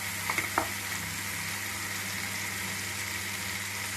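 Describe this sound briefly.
Chopped tomatoes, onion and green chillies sizzling steadily in mustard oil in a nonstick kadhai, softening on the gas.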